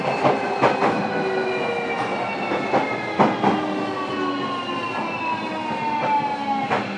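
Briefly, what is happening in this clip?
Running sound inside a motor car of a JR Kyushu 305 series electric train as it slows down. The traction-motor whine falls steadily in pitch, and the wheels click over rail joints less and less often as the train loses speed.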